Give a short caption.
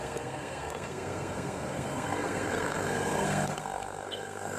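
Street traffic running steadily, a hum of engines and tyres on a wet road.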